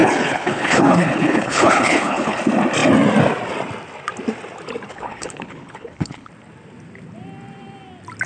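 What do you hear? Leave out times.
Heavy splashing and sloshing of muddy floodwater as people lunge and wade through it, full of sharp slaps and churning.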